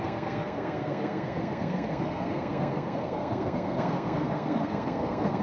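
Narrow-gauge slate wagons running along the track, a steady rumble and clatter of wheels on rails, heard from aboard an open wagon.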